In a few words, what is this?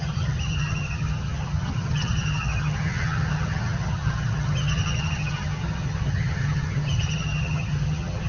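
bird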